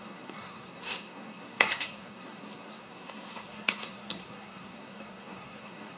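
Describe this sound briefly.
Cards handled and drawn from a deck, with a card laid on a glass tabletop: a few soft clicks and taps.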